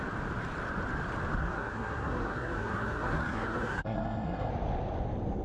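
Whitewater rapids rushing loudly and steadily around a kayak in the middle of the rapid. A little under four seconds in, the sound changes abruptly and turns duller.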